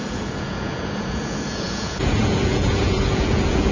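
Steady rumble of railway station background noise on an open platform. It steps up abruptly about two seconds in, louder and heavier in the low end, with a faint steady hum.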